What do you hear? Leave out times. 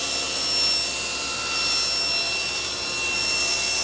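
Table saw running steadily while ripping a sheet of 1/2-inch plywood, a continuous whine of the motor and blade with the noise of the blade cutting through the wood.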